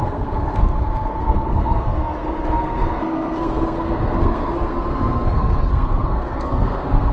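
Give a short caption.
Electric bike motor whining while riding, its pitch rising and falling gently with speed, over heavy wind rumble on the microphone.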